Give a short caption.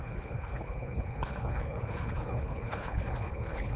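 Crickets chirping at dusk.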